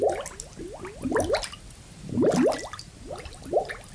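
Water dripping and bubbling: irregular short rising plinks, several a second, with a louder cluster a little past the middle.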